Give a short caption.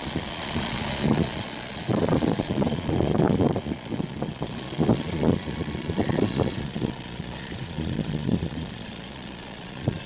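Wind buffeting the microphone of a moving vehicle in irregular gusts, over the steady low rumble of the ride.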